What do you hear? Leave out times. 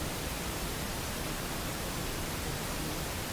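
Steady white noise: an even, unchanging hiss with no beat, tone or break.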